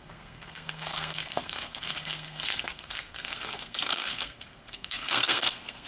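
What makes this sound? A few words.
plastic mailer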